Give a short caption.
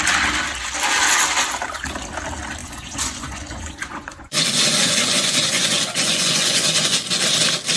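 Tap water running into a plastic bowl while hands scrub clams in a plastic basket, the shells knocking and clicking against each other.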